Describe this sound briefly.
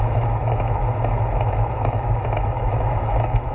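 Steady wind and road rumble picked up by a handlebar-mounted GoPro on a moving bicycle, with a couple of brief knocks from bumps in the road.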